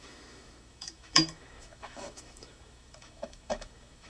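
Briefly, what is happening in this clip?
Several light clicks and taps of an aux cable's 3.5 mm plug being handled and pushed into the speaker's front-panel jack.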